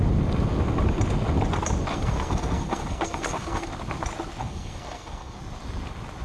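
Mountain bike ridden through dense overgrown brush: leaves and branches swish and slap against the bike and rider, with sharp clicks and rattles as it goes over bumps, thickest in the first half and again near the end, over a steady low rumble of wind on the microphone.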